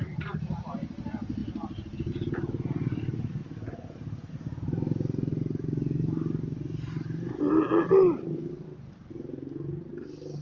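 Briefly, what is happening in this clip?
A vehicle engine running steadily, with people's voices over it.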